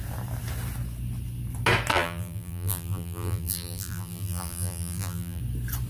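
Close-miked eating of crispy fried food: two loud crunching bites about one and a half seconds in, then quieter chewing and mouth clicks over a steady low hum.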